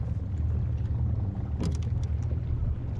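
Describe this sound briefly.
A canoe moving under a small battery-powered trolling motor.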